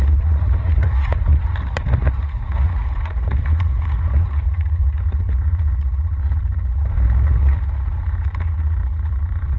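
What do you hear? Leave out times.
Honda Rancher ATV running steadily along a rough dirt trail, heard from a camera on its front rack: a deep, constant rumble with frequent knocks and rattles from the bumps.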